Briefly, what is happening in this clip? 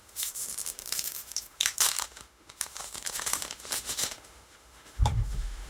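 Foil trading-card booster pack wrappers crinkling and tearing as they are opened by hand, in irregular bursts, with three dull thumps scattered through.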